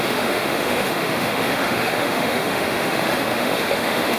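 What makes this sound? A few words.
rushing water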